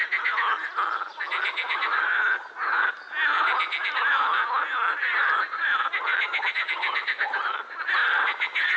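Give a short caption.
Chorus of edible frogs croaking, many males at once with their paired white vocal sacs puffed out, the calls made of quick pulses that overlap.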